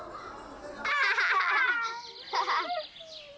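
Low chatter, then children shouting and shrieking at play. The loud, high-pitched shouts start about a second in.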